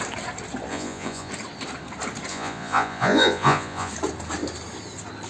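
Belgian Malinois dogs moving about on a concrete floor: light footfalls and claw taps, with a few short dog sounds about three seconds in.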